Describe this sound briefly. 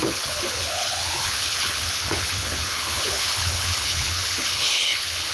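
Chicken pieces with onions, tomatoes and ground spices sizzling steadily in oil in a non-stick pan while being stirred with a wooden spoon, at the bhuna (fry-down) stage of a chicken pulao masala. A few louder scrapes of the spoon against the pan stand out.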